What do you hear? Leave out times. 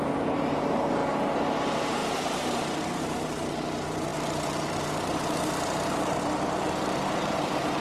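Rescue hovercraft running steadily over the mudflats: a loud, even drone of its engine and air propellers.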